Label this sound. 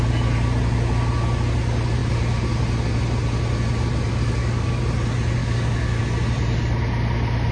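fire truck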